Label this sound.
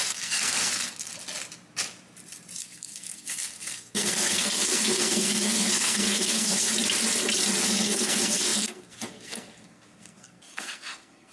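knife chopping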